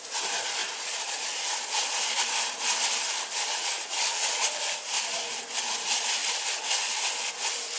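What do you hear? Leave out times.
Thin disposable plastic gloves crinkling and rustling as hands press and shape rice balls.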